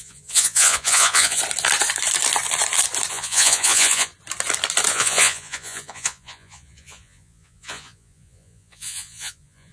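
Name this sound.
wax paper wrapper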